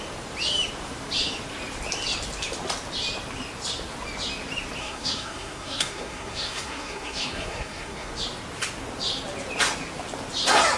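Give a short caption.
Mute swan cygnets peeping: short, high calls repeated again and again, with sharper chirps among them.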